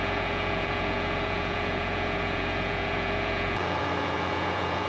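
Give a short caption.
Tractor engine running steadily, heard from inside the cab, while its hydraulics unfold the John Deere ExactEmerge planter.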